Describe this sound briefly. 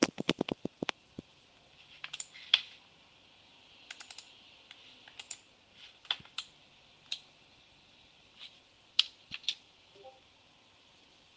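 Typing on a computer keyboard.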